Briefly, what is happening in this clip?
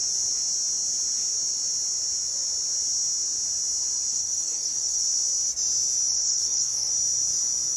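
Cicada singing.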